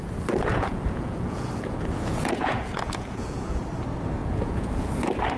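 Baseball pitches popping into a catcher's leather mitt: a sharp smack about half a second in from a fastball, and another near the end from a curveball, with a couple of lighter knocks in between.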